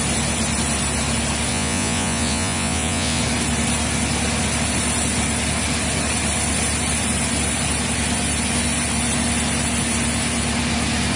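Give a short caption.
Sawmill band saw running steadily as it rips lengthwise through a dense teak log on the carriage. There is a steady low machine hum under the constant hiss of the blade in the wood.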